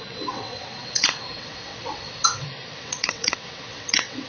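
Computer mouse clicks: about six short, sharp clicks at uneven intervals, with a quick pair about three seconds in. They are the clicks of selecting edges in CAD software.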